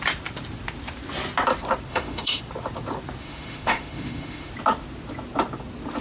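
A few faint, scattered clicks and light taps of hand work on hardware and tools, between runs of a cordless drill. The sharpest is a high click about two and a half seconds in.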